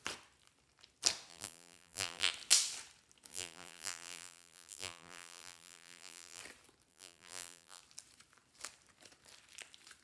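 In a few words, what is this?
slime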